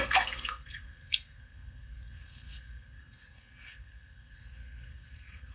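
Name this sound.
safety razor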